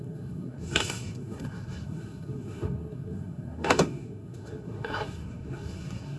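A few sharp plastic clicks from a felt-tip marker and its cap being handled, one about a second in and a louder one about four seconds in, with a fainter one soon after, over a low steady room hum.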